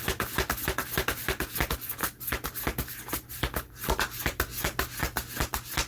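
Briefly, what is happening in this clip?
Tarot cards being shuffled by hand.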